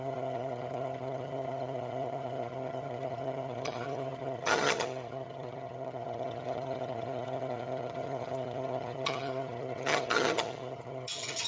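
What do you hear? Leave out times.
Small bench drill press motor running steadily.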